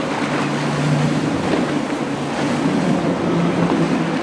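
Motorboat engine droning steadily under the rush of water and wind noise, its pitch rising a little partway through.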